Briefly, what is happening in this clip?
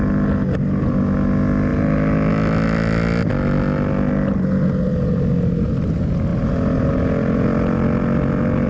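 KTM 790 Duke's parallel-twin engine at speed through an old Yamaha R6 Akrapovic exhaust, its note climbing in pitch several times with a drop between each climb as the rider accelerates, rolls off or changes gear.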